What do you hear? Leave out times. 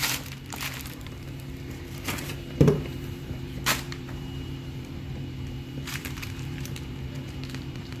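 Plastic packaging and cardboard crinkling as packaged inflatables in plastic bags and on card backings are shuffled by hand.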